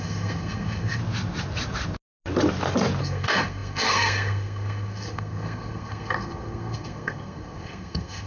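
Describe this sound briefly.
Stiff folded card being unfolded and handled close to the microphone: scattered rustles and sharp crackles.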